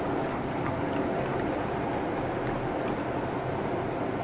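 Hand wire whisk beating thick cake batter in a glass bowl, mixing in food colouring: a steady swishing with a few light clicks against the glass.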